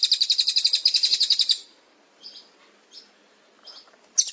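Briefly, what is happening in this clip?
A canary and a cililin sing in alternation.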